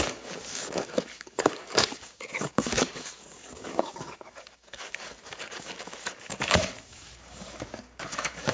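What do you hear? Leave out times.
Cardboard box being opened by hand.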